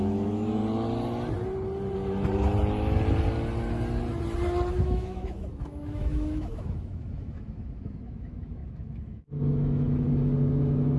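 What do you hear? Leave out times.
Turbocharged 2.6-litre stroker RB25 straight-six of an R33 Skyline GTS-t under hard acceleration.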